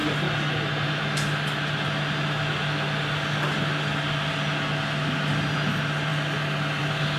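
Radio-controlled scale model construction machines (an excavator and tipper trucks) running: a steady low mechanical hum with an even hiss above it.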